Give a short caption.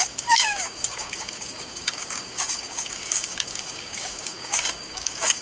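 Sixteen-day-old Cardigan Welsh Corgi puppies eating their first meal from a shared round bowl: scattered wet smacking and lapping clicks.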